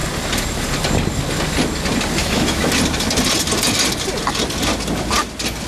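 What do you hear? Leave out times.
Four-wheel-drive vehicle driving over a rough dirt track: a steady low engine and road rumble with constant rattling and knocking as it jolts over the bumps.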